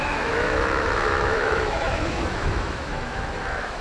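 South American sea lion colony calling: long, wavering calls over a steady rushing background.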